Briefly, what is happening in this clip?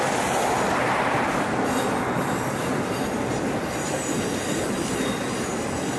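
An electric locomotive-hauled passenger train rolls across a bridge.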